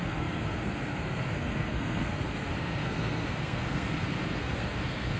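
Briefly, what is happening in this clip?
Upper Tahquamenon Falls, a wide waterfall, pouring into the river below: a steady, unbroken rush of falling water.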